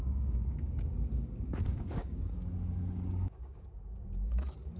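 Car engine running, heard from inside the cabin as a loud, steady low rumble that drops off suddenly about three and a half seconds in, followed by a couple of clicks.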